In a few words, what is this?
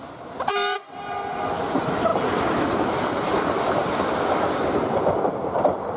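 train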